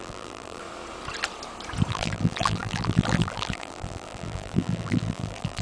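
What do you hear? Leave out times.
Miniature schnauzer wading in shallow water.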